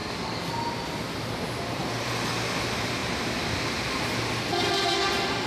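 Electric commuter train running at a station platform, a steady rumble and hiss. Near the end a short, louder pitched tone sounds for about half a second.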